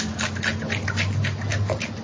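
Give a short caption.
Close-miked crunching and chewing of Pringles potato crisps: a run of crisp little cracks.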